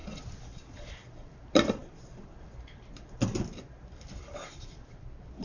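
A metal cake pan and serving platter being handled as the pan is turned over, with two brief knocks about a second and a half apart against quiet room tone.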